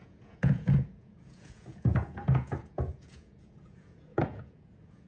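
Kitchen clatter as a stainless mixer bowl and a round wooden board are knocked and set down on a countertop: two sharp knocks about a second in, a quick run of knocks a couple of seconds in, and one more near the end.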